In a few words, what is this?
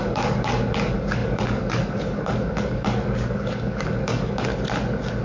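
fork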